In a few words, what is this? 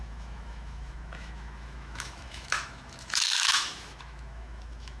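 tape measure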